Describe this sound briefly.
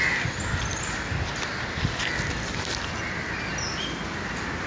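Outdoor street ambience with crows cawing and small birds chirping.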